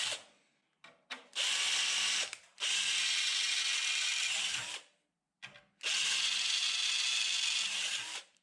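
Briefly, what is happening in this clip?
Electric drill with a 3/16-inch bit boring through sheet steel, enlarging 1/8-inch pilot holes into plug-weld holes.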